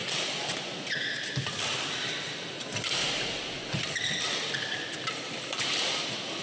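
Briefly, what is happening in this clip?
Badminton rally.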